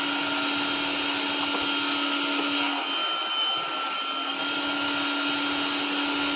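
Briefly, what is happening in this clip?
Double-blade sliding-table sawmill running loud, its circular blades ripping a timber beam that is fed through by hand: a steady high whine over loud sawing noise.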